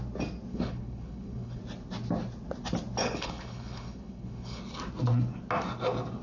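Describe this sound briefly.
Kitchen knife slicing lengthwise through a long Asian eggplant on a plastic cutting board: a run of light ticks and scrapes as the blade works along.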